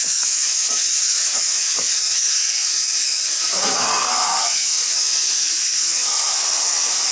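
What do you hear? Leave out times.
A steady, high-pitched chorus of insects. A few soft rustles and one sharp tap come from handling gear on the boat.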